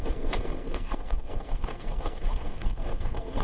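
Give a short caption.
Close-miked biting and chewing of frozen foam ice: many crisp crunches and cracks in quick succession.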